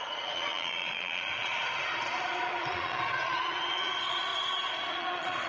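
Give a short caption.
Basketball game sounds in an indoor hall: the ball bouncing on the hardwood court and voices calling out, echoing in the large space.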